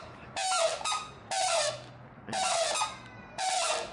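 An animal giving loud, harsh squawking calls over and over, about one call a second, each with a short falling note.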